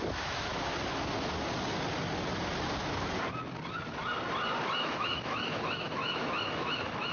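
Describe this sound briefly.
Ocean surf breaking and washing over rocks, a steady rushing roar.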